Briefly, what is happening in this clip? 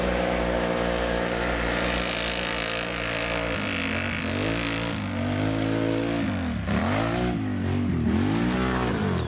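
Can-Am Outlander ATV engine held at steady high revs.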